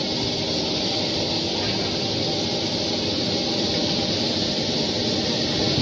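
OBTH800 book thread-sewing machine running steadily, a dense, rapid mechanical clatter as sewn book blocks feed out on its delivery conveyor.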